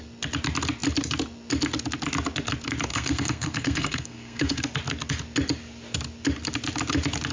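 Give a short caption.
Mechanical keyboard typing, quick runs of clacking keystrokes with short pauses.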